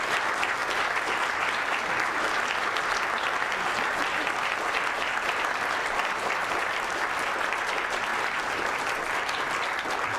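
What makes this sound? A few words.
applause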